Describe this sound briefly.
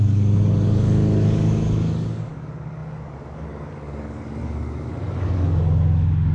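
Porsche Cayman GT4's flat-six engine revving up and falling back through the gears, with loud passes.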